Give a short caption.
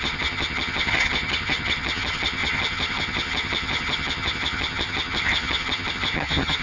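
Lawn sprinkler running.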